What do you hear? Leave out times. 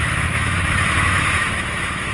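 Cruiser motorcycle's engine running at road speed, a low rumble under steady wind noise on the microphone.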